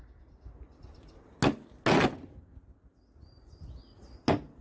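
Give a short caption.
Claw hammer striking a bolt set in sheet gasket paper on a wooden workbench, tapping through the paper to punch bolt holes for an engine crankcase door gasket.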